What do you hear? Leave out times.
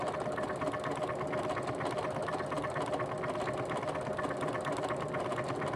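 Janome MC9000 computerized sewing machine stitching a decorative stitch: a rapid, even clatter of the needle mechanism and motor.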